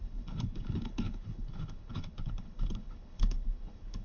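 Computer keyboard being typed on in quick, irregular keystrokes, with a slightly louder pair of clicks about three and a half seconds in.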